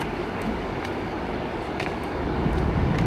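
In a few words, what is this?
traffic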